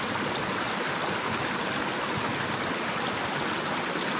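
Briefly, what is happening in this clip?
Small, shallow natural stream running over a little cascade: a steady rush of water with no breaks.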